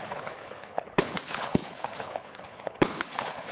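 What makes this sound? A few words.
firework cake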